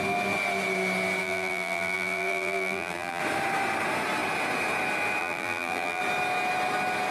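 CNC router spindle cutting grooves in paper-faced gypsum board: a steady high whine over a rushing noise. A lower hum drops out about a third of the way through while the whine carries on.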